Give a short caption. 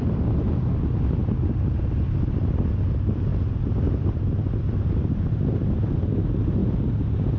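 Steady drone of a vehicle on the move: a constant low engine and road hum with rushing wind and tyre noise, unchanging throughout.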